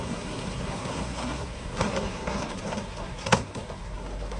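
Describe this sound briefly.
Komatsu D65P crawler bulldozer working.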